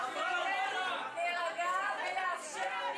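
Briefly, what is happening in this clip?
Many voices talking over one another in a large hall, a loud and unbroken hubbub of overlapping speech with no single speaker standing out.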